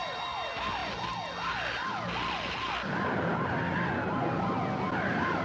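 Sirens on an old film's soundtrack: one sweeps quickly up and down about three times a second over a slower rising and falling wail.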